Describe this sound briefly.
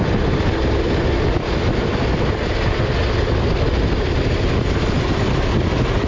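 Rental racing kart's engine running hard through a lap, heard onboard the kart as a loud, steady rush with wind noise, no clear engine note standing out.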